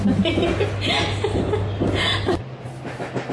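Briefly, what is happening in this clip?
Brief chuckling and murmured voices over a low steady hum.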